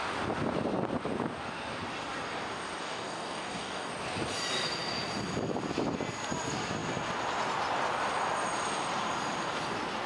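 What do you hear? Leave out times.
R142A subway train arriving: its wheels squeal in high steady tones as it rounds the curved track.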